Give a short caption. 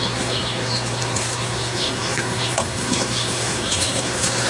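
Outdoor yard ambience.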